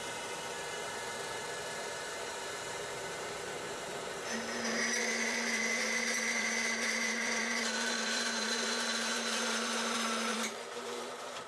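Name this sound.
bandsaw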